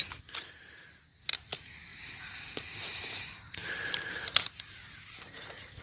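A cloth rag rubbing and rustling as an engine-oil dipstick is wiped clean, with a few sharp clicks and taps.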